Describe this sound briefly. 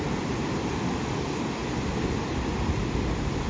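Ocean surf breaking and washing up a sandy beach, a steady rushing roar with wind on the microphone.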